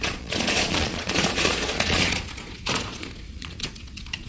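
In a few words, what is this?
rustling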